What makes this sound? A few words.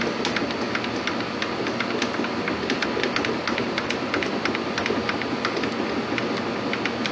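metal chips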